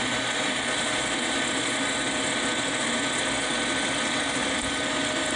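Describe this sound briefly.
Brown & Sharpe No. 2 milling machine running a 7/16-inch twist drill into a T-nut bar: a steady machine hum with held tones under the constant cutting noise of the drill, chips curling off.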